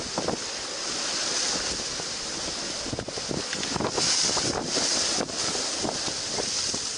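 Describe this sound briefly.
Storm wind buffeting the microphone in loud, uneven gusts over the rushing of heavy surf.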